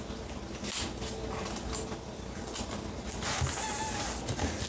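Paper notebook pages being flipped and rustled, with a sharp tap about a second in and a longer stretch of rustling past the middle.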